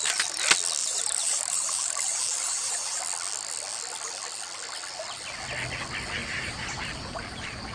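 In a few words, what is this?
duck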